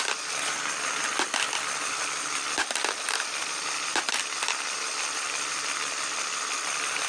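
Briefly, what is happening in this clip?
Lego Great Ball Contraption conveyor belt running: a steady small-motor whir under irregular clicks and clatter of small plastic balls on the Lego bricks.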